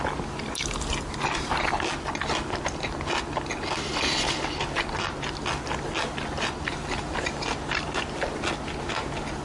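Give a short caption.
A person eating noodles and beef close to the microphone: steady wet chewing and biting, with several slurps of noodles and many small clicks throughout.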